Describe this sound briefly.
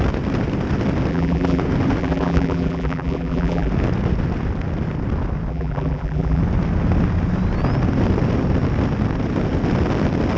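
Wind buffeting the onboard microphone of an RC plane in flight, with the plane's electric motor and propeller droning underneath, the pitch shifting as the throttle changes.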